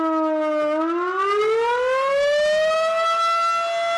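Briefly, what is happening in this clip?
Federal Signal Model 5A fire siren sounding the attack signal.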